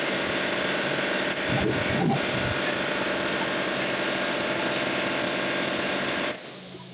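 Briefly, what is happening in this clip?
A pneumatic air tool on a shop air hose, worked on the underside of a car on a lift.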